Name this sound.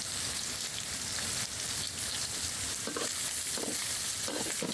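frying food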